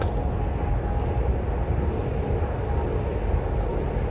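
Steady low rumbling ambience with a faint steady hum.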